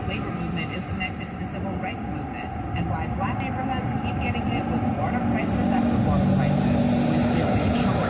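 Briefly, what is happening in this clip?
Talk from a car radio, heard inside the cabin of a car travelling at freeway speed, over steady road and engine noise.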